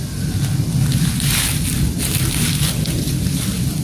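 Footsteps and body movement in dry fallen leaves, a cluster of crunching and rustling about halfway through, over a low steady rumble.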